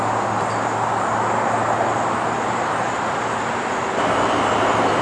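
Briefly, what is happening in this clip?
Steady outdoor ambient noise.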